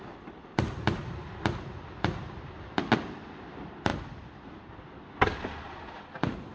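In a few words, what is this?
fireworks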